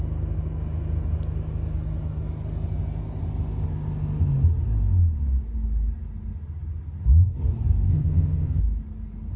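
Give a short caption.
Nissan Skyline GT-R R33's RB26DETT twin-turbo straight-six idling steadily at a raised cold idle.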